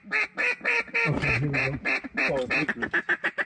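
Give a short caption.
Duck call blown in mallard hen quacks.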